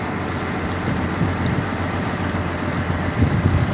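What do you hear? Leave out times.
Boat engine running steadily at trolling speed, a low hum under wind rushing over the microphone and water noise.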